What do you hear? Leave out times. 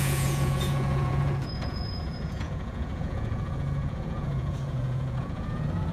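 Natural-gas front-load garbage truck running.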